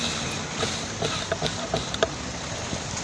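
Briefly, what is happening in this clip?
BMX tyres rolling over wet tarmac: a steady hiss with a low rumble.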